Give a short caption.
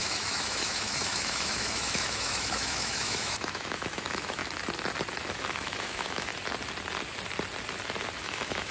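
Steady spring rain falling and pattering on surfaces, a dense, even hiss of drops.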